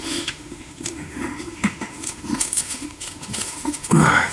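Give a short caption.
A person chewing a mouthful of food close to the microphone, making small wet mouth clicks.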